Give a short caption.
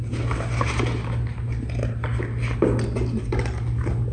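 A dog nosing and rummaging through a cardboard box of paper rolls and small cartons, with irregular cardboard rustles, scrapes and crunches as it digs out and chews hidden dry food.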